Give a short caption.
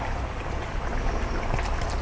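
Curry gravy simmering gently in a nonstick wok over a low steady hum, with a few soft clicks and knocks as onion-yogurt paste is spooned into the pan.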